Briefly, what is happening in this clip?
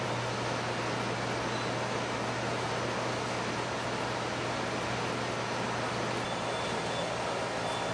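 Steady mechanical whir and hum of an industrial laundry's machinery and ventilation, changing in character several times.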